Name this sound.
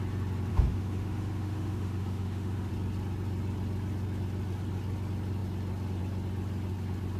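car engine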